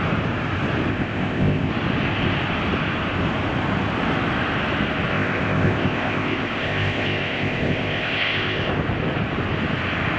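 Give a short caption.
Jet airliner engines running on the ground.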